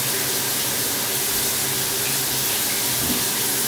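Steady hiss of running water in a bathroom, with a single short knock just before the end.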